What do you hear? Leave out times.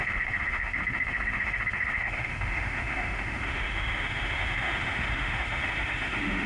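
Underwater sound of a 1/72-scale radio-controlled Kilo-class submarine model under way: its electric drive motor and propeller give a buzzing whine over a low rumble.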